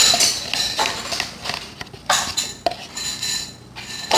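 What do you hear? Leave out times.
A spoon scraping and clacking against the inside of a red plastic party cup while slime is stirred in it, in irregular strokes with short pauses between.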